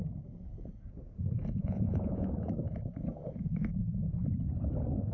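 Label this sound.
diver bubbles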